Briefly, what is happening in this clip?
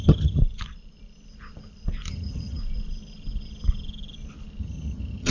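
A high, pulsing insect buzz that comes and goes.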